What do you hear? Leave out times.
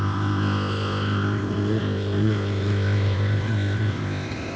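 Portable thermal fogger's pulse-jet engine running steadily while it blows out insecticide fog: a loud, even buzzing drone built on a strong low hum, with a hiss over it.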